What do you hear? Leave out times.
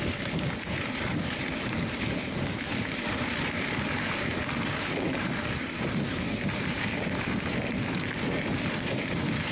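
Steady noise of wind on the microphone and mountain-bike tyres rolling over a dirt trail while riding.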